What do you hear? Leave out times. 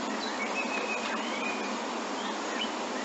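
Scattered bird chirps and calls over a faint, steady outdoor background hiss, with a few footsteps on grass in the first moments.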